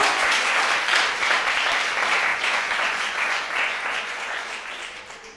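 Audience applauding, a dense crowd of hand claps that dies away over the last two seconds.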